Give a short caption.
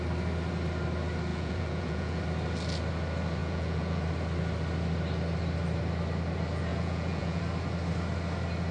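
Van Hool AG300 articulated bus's diesel engine pulling steadily at road speed, heard from inside the passenger cabin as a low, even drone.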